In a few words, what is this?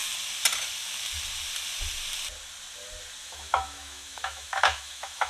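frying food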